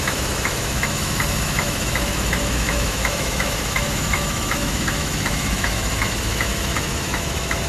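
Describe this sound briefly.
ScotRail passenger train running past along the platform.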